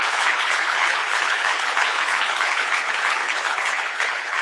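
Audience applauding: many hands clapping steadily, beginning to thin out near the end.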